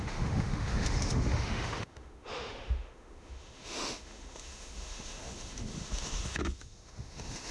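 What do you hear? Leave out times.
Wind buffeting a GoPro on a downhill mountain bike at speed, with tyres rumbling over dirt and gravel and the bike rattling.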